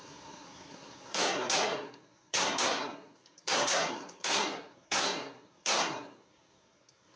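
Arex Delta Gen 2 9mm pistol firing nine shots, each ringing with the echo of an indoor range: three quick pairs, then three single shots spaced a little more slowly. A steady ventilation hum runs before the first shot.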